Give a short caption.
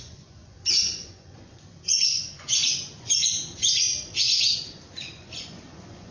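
Lovebird calling in a rapid string of shrill, sharp chirps, some coming in quick clusters and others spaced by short pauses.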